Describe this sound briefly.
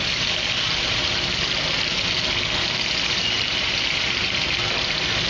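Wood-Mizer LT50 band sawmill and shop machinery running steadily: a continuous engine hum under a loud, even hiss, with no pauses.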